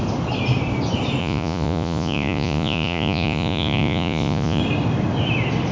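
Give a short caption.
A dense chorus of birds chirping: many short, rapid, overlapping chirps with no pause, over a steady low background hum.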